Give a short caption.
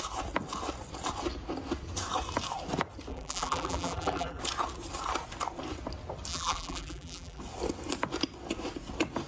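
Close-up crunching of shaved ice, chewed mouthful after mouthful and scooped from a tray with a spoon: a dense, unbroken run of crisp crackles and scrapes.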